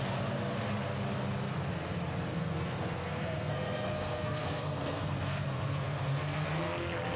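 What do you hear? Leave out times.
Engines of several racing vans running hard as they lap an oval track, their pitch rising and falling as they rev and pass, mixed with crowd noise.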